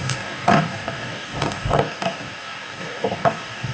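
Plastic Lego bricks clicking and tapping as a small brick-built safe is handled and set on a wooden table: a soft thump at the start, then a handful of short, sharp clicks spread over the few seconds.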